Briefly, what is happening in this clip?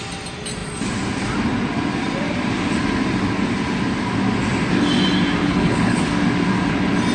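A few light metal clinks from setting up a clutch pressure plate in a lathe chuck.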